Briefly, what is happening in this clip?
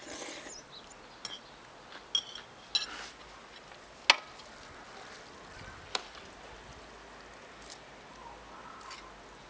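Someone eating spicy mixed noodles: intermittent slurps of noodles, with a few sharp clinks of a utensil against the dishes.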